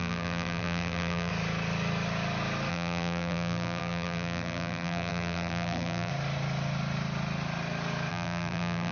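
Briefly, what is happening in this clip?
Small engine of a walk-behind mini tiller running steadily under load as its tines churn through the soil.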